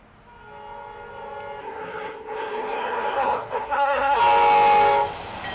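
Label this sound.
train horn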